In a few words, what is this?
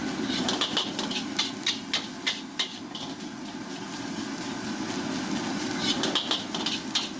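wok spatula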